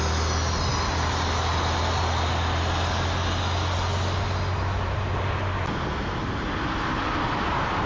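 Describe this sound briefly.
Heavy diesel semi-trucks passing close by: engine rumble and tyre noise from container trucks and a tanker semi-trailer.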